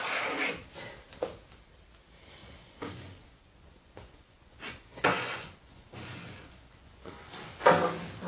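Soft handling sounds of plastic paint cups on a canvas: a plastic cup of poured acrylic paint is flipped upside down and set onto the wet canvas, with a few light knocks and short rustles, the loudest about five seconds in.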